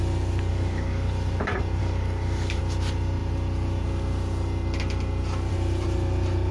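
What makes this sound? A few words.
machine hum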